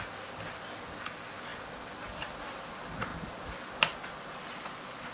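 Light clicks and taps as a 2.5-inch SSD is handled and set into a laptop's drive bay, with one sharper click about three and a half seconds in.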